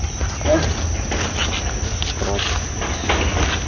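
Light footsteps and rustling in dry leaf litter, with a couple of faint, brief voices and a steady high-pitched hum in the background.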